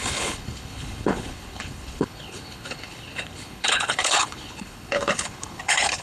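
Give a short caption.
Dishes and containers being handled.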